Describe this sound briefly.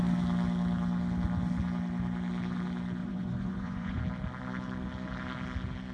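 Tango2 Mk.II gyroplane's engine and pusher propeller at takeoff power: a steady drone that grows louder as it rolls toward and past, drops in pitch as it goes by, and fades as it climbs away.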